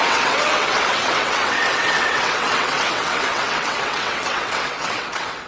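Audience applauding, the clapping fading out near the end.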